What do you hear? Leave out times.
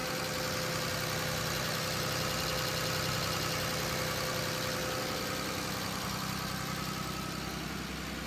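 2012 Ram 5500's 6.7-liter Cummins inline-six turbo-diesel idling steadily.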